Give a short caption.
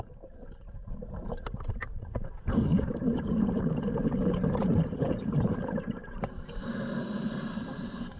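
A sidemount scuba diver's open-circuit regulator breathing underwater.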